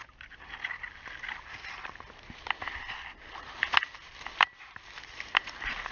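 Dry grass and reed stems rustling and crackling right against the microphone as a person shifts and reaches through them, with several sharp snaps.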